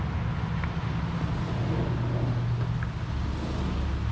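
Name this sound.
motor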